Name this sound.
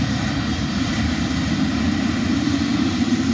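motocross bikes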